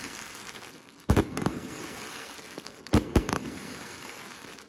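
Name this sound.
fireworks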